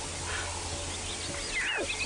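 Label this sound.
lion cub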